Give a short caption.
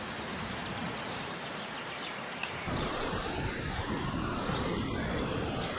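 Outdoor ambience of a steady hiss.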